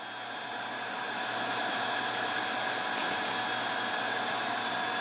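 Davey DynaDrive variable-speed, constant-pressure booster pump running under load with showers open: a steady whir that grows a little louder over the first couple of seconds, then holds.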